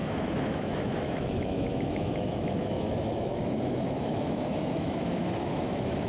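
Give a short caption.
Racing kart engines running hard on track, heard from onboard. Their pitch rises and falls again and again as the karts accelerate out of corners and back off into them.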